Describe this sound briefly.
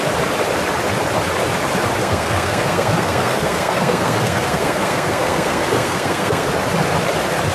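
Mountain stream rushing steadily over granite boulders, spilling through a small cascade.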